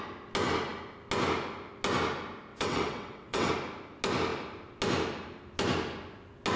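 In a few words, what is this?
hammer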